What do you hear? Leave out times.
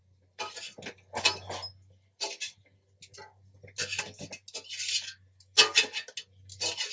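Steak frying in avocado oil in a pan under a splatter cover, spitting with irregular pops and crackles, along with a few clicks and knocks of pan and utensils. A faint low hum comes and goes underneath.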